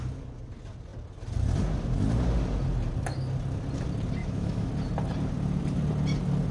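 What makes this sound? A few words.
jeep engine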